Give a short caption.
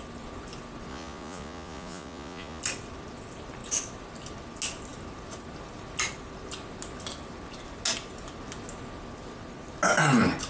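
Close-miked eating of king crab meat.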